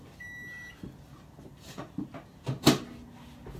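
Microwave oven beeping twice, about a second apart: the end-of-cycle signal after melting butter. Several clicks and knocks follow, the loudest about three seconds in.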